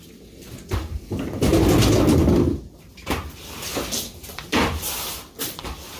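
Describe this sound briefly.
Frogs croaking.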